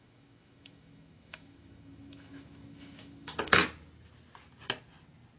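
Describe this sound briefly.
Handling noise: scattered light clicks.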